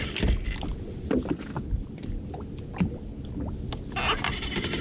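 Low, steady rumble of wind and water around a small fishing boat, with a few sharp knocks and scattered light taps on the boat, three of them standing out.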